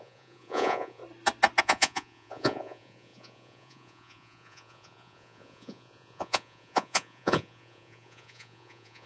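Metal clicks and taps from the lower mechanism of a Consew 226 industrial sewing machine as it is worked by hand: a short rub, then a quick run of about six clicks and a knock, then a few scattered clicks later on. The hook assembly's gear set screws are loose and the hook is being nudged up into alignment.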